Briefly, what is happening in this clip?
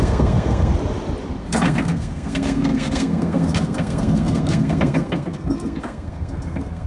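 A manual push-type Big Joe walk-behind stacker rolling over concrete as it is pulled back from a pallet. It makes a low rumble and a steady hum from its wheels and frame.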